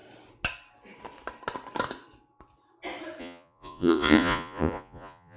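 Stainless steel water bottle being handled: scattered metallic clicks and knocks as it is opened, then louder sounds of drinking from it about four seconds in, and the cap being handled near the end.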